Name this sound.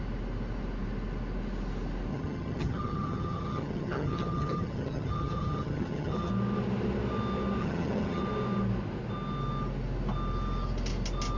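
reversing alarm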